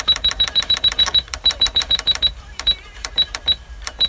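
Pure Highway H250S car radio head unit giving short high key beeps as its station-skip button is pressed, scrolling through DAB stations. The beeps come quickly, about six a second, then slow and become uneven from about two and a half seconds in.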